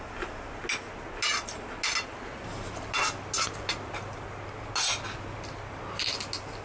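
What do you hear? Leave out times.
Forks and spoons clinking and scraping on china plates as people eat, in sharp, irregular clinks scattered throughout.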